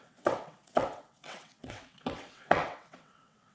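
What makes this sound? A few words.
knife chopping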